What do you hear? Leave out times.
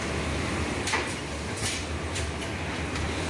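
Automatic PET bottle blow moulding machine running.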